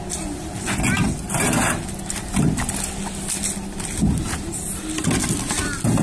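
Hollow concrete blocks being set down on hard dirt and on one another: several short, dull thuds a second or so apart. A voice calls briefly about a second in.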